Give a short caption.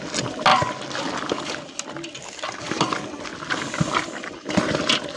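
A wooden stick stirring and scraping meat in a steaming aluminium pot.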